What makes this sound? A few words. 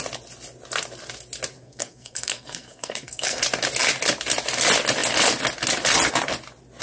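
plastic bag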